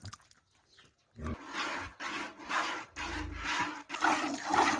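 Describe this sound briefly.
A cow being milked by hand.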